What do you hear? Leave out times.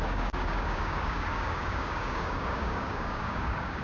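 Steady road-traffic noise, a low rumble under an even hiss.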